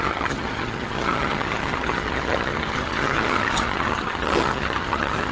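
Mountain bike rolling over a rough dirt and gravel trail: a steady crunching hiss of tyres on loose stones, with scattered small clicks and rattles from the bike.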